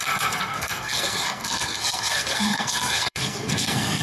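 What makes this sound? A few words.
spoon stirring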